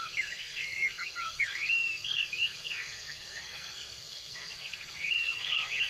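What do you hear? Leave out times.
Birds calling in a busy, continuous chorus of short chirps and whistled notes, over a steady high insect drone.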